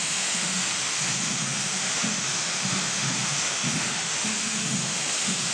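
Several hand-held firework fountains burning together on a correfoc devil's frame: a loud, steady, rushing hiss of spraying sparks.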